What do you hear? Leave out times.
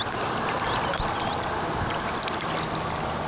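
Small waves lapping steadily at the water's edge.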